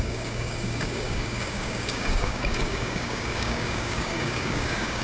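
Heavy tropical rain pouring down: a steady hiss with scattered drop clicks, and a few low thumps about two and a half seconds in.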